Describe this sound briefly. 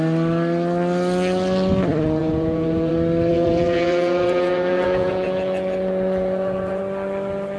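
Rally car engine accelerating hard up through the gears.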